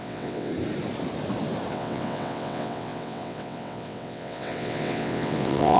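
Waves breaking and washing up a sandy beach, the rush of surf swelling about four and a half seconds in. A brief shout rises over it near the end.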